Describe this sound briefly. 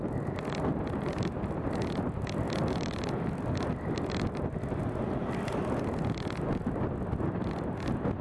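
Wind rushing over an SJ5000X action camera's microphone on a moving road bicycle, a loud steady roar mixed with tyre noise on asphalt, with scattered small clicks and rattles.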